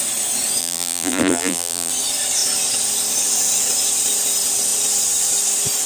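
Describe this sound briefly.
Steady hiss.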